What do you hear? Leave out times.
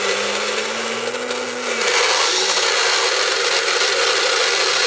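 Battery-powered small motor driving a homemade gearbox of old plastic toy gears, running with a loud, steady whir while a finger grips the output shaft and cannot stop it: the gearbox has high torque.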